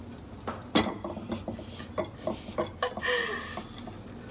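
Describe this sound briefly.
A plastic mixing bowl knocking and scraping against a metal saucepan as a powdery dry mix is tipped and shaken into it.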